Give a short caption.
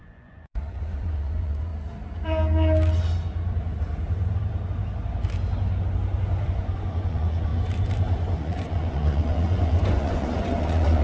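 Class 66 diesel freight locomotives passing close by.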